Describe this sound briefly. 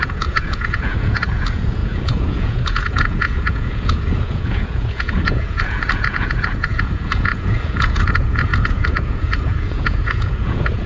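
Wind rushing over the microphone during a bicycle ride, with many small rattling clicks from the bike.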